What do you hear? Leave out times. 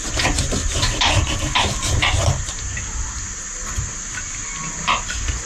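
Fish being scaled and washed with a knife in a basin of water in a stainless steel sink: splashing and scraping, with irregular clicks and knocks of the knife and fish against the metal.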